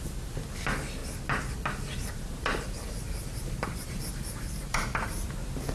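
Chalk writing on a blackboard: faint, irregular taps and short scratches, about seven of them, as a word is written.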